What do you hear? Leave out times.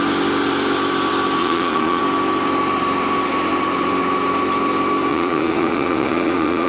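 Tractor-driven wheat thresher running steadily: the tractor engine under constant load with the threshing drum and fan whirring, and a steady high whine over it.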